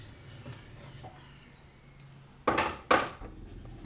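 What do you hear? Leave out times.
Electric potter's wheel running while a small metal hand tool scrapes the side of a clay jar as it turns.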